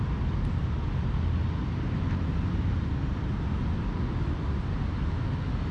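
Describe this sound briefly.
Steady low rumble of road traffic.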